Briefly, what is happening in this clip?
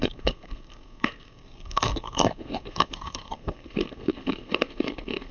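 Close-miked biting and chewing of smoked eko, a baked edible clay: many sharp, brittle cracks as pieces are bitten off, with softer grinding chews between them.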